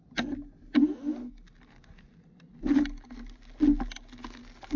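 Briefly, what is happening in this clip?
Dualtron Thunder electric scooter ridden over rough grass and dirt: irregular knocks and rattles from the scooter as it goes over bumps, over a low throbbing hum.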